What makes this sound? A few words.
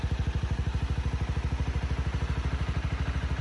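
motorcycle engine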